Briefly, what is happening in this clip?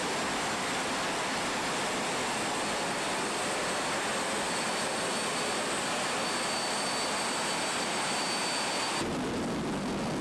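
Jet engine of a jet-powered funny car running steadily: a loud, even roar with a thin high whine on top.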